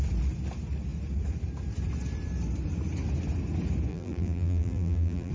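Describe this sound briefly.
Jet airliner cabin noise on final approach and landing.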